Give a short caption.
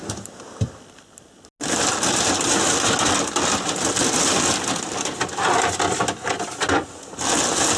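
Footsteps and gear handling in crusted snow, irregular crunches and knocks.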